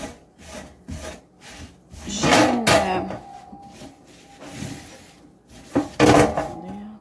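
Hand scrubbing a wire oven rack with a scouring pad: short rubbing strokes about two a second. Two louder metallic scrapes, about two and five and a half seconds in, each leave the rack ringing briefly.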